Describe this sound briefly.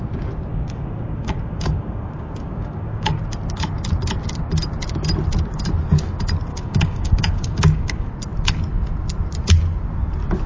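Ratcheting cable cutter working through thick aluminium service-drop conductors.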